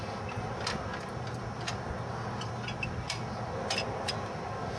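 Scattered sharp metallic clicks and taps, about five in all, the loudest a little past three seconds in, as parts on top of a car's engine are handled by hand with the engine off.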